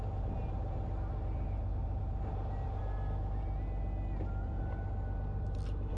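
Fishing boat's machinery running with a steady low drone. A few faint thin tones come and go about halfway through.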